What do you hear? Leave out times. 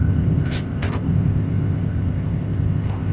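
Steady low rumble heard from inside a vehicle.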